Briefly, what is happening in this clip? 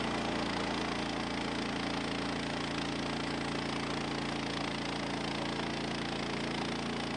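Woodland Mills HM130 portable bandsaw mill running, its gasoline engine under steady load as the band blade cuts through an oak log.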